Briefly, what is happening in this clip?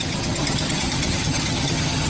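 Small engine driving a fairground dragon coaster train, running steadily, with a fast light clicking over the rumble from the cars on the track.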